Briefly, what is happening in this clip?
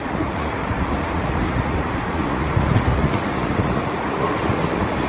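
East Midlands Railway Class 158 diesel multiple unit passing by.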